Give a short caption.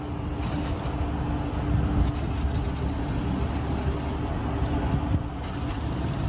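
Tohatsu 15 hp fuel-injected outboard motor pull-started and running steadily, its leg in a barrel of water for a flush test.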